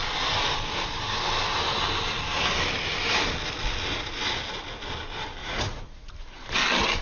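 Rubbing and scraping as a taped duct board panel is worked into place by hand, with a short louder scrape about six and a half seconds in.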